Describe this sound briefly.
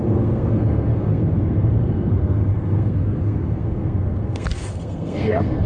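Steady low rumble of wind and water.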